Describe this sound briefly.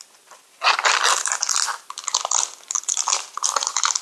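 Crinkly foil blind-bag wrapper being handled and opened, with irregular bursts of crackling.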